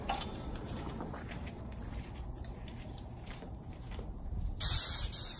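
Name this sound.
spray gun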